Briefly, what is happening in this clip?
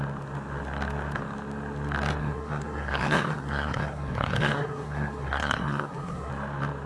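Jet ski engine running steadily at cruising speed, a low drone, with frequent short slaps and splashes of water against the hull as it crosses the chop.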